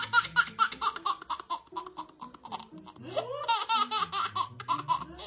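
A one-year-old girl laughing hard in quick runs of giggles: a long run at the start, another after a short pause, and a brief burst near the end. It is the excited laughter of a toddler hiding from her parents as they come close to finding her.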